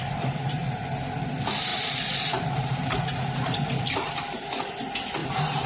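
Semi-automatic sanitary napkin packaging machine running: a steady mechanical hum with sharp clicks from its moving parts and a burst of hiss about one and a half seconds in.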